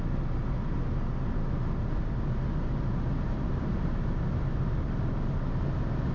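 Inside the cabin of a 1988 Mercedes-Benz 260E (W124), its 2.6-litre straight-six pulling steadily under load at about 180–190 km/h, together with constant road and wind noise.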